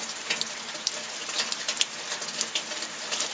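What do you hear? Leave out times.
Steady rain pattering on a window pane, a dense run of tiny drop ticks with a few louder drops here and there.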